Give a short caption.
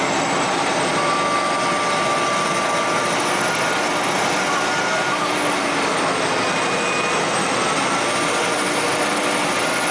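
Heavy diesel engines of wheel loaders running hard under load in a steady, loud drone, with a thin high whine that rises and falls.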